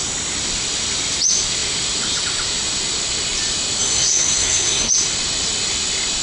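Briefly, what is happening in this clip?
Tropical forest ambience: a steady high-pitched insect drone.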